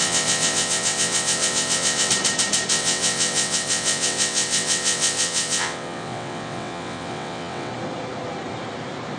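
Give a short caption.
Excimer laser firing during LASIK corneal ablation: a loud hiss with steady tones in three runs separated by brief pauses.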